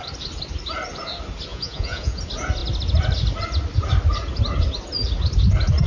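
Small birds chirping and calling in short repeated phrases, with a brief rapid trill partway through. Gusty wind rumbles on the microphone, strongest in the second half.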